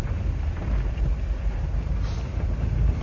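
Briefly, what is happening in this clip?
Car driving on a gravel dirt road, heard from inside the cabin: a steady low rumble of tyres and engine, with a couple of faint light rattles.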